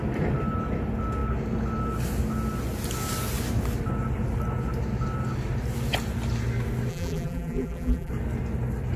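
A vehicle's reversing alarm beeping at one steady pitch about twice a second, stopping about five and a half seconds in, over a steady low hum of machinery. A single sharp tick comes just after the beeping ends.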